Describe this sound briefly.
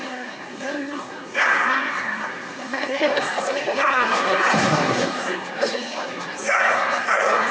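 A dog barking over and over in runs of sharp barks, with short pauses between the runs.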